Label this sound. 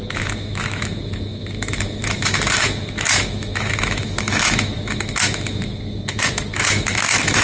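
Rubik's cube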